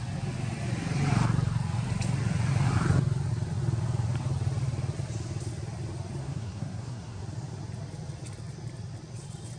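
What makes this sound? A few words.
motor vehicle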